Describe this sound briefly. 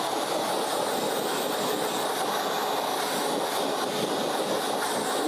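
Canister wet/dry shop vacuum running steadily as a blower, air rushing from its hose nozzle through a goat's long coat, with a steady whine over the rush.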